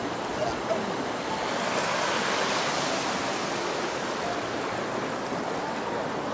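Creek water running and splashing over rocks as a steady rushing noise, a little louder about one and a half seconds in.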